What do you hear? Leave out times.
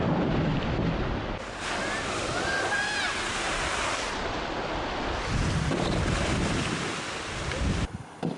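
Wind buffeting the microphone over the rush of flowing water.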